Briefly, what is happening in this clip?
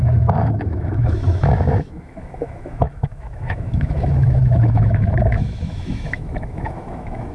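Diver breathing through a regulator underwater: a short hiss on each inhale.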